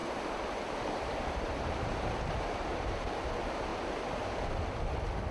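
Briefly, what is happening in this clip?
Steady rush of a shallow river running over gravel and stones.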